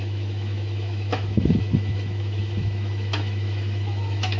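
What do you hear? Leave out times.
Spatula stirring steamed rice in a stainless steel steamer pot.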